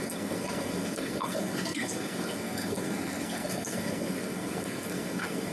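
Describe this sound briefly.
Water drops dripping onto wet leaves: faint, irregular ticks and taps.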